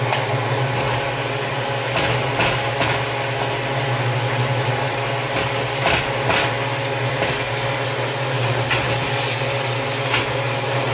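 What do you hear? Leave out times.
A steady mechanical hum from a running motor, with scattered short clicks and scrapes of a plastic slotted spatula against a nonstick frying pan.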